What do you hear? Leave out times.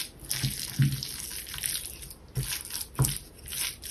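Wooden spoon stirring and mashing a thick, oily nut paste in a ceramic bowl.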